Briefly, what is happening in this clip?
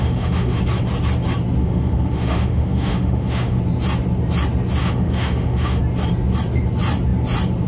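Gloved hand rubbing back and forth over a glitter-coated tumbler, burnishing the glitter flat.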